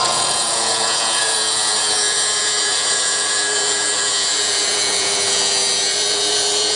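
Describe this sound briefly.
A magnetic drill press runs a 3/4-inch hole saw through steel plate.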